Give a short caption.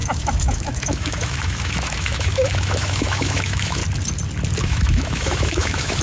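Water from a garden hose spraying and splashing onto a stone patio as a Doberman puppy bites at the stream.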